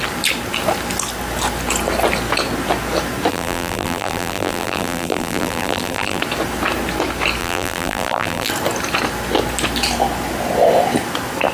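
A person drinking water in long, continuous gulps from a glass, heard as an irregular run of swallowing clicks and gulps, a few each second, close-miked on a clip-on microphone.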